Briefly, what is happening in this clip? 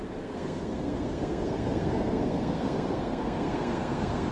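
Ocean surf breaking and washing on a sandy beach, a steady rushing wash mixed with wind buffeting the microphone.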